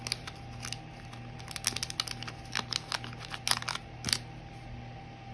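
Crinkling and crackling of a nail polish strip and its plastic backing film being handled and peeled between the fingers: a scatter of short, sharp crackles that stops about four seconds in.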